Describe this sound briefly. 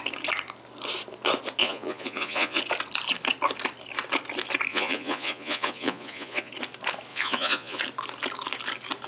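Close-miked chewing and wet mouth sounds of someone eating rice cakes and wide glass noodles in black-bean sauce.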